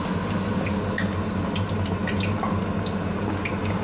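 Jumbo lumpia frying in hot oil in a pan: a steady sizzle with scattered small crackles and pops, over a steady low hum.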